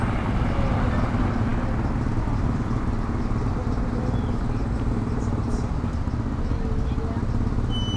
Traffic on Avenida Las Torres after two years of recording during COVID-19 in phase 2 in León, Guanajuato. Mexico. In front of the Plaza Mayor shopping center.
I made this recording on june 9th, 2022, at 5:33 p.m.
I used a Tascam DR-05X with its built-in microphones and a Tascam WS-11 windshield.
Original Recording:
Type: Stereo
Esta grabación la hice el 9 de junio 2022 a las 17:33 horas.